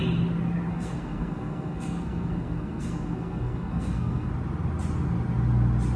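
Steady low background rumble, with a faint click about once a second.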